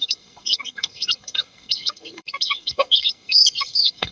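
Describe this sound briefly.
Newly hatched chicks peeping constantly in quick, high cheeps, overlapping sharp taps of beaks pecking feed off a metal plate.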